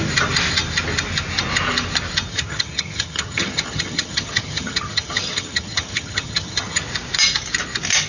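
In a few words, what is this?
watch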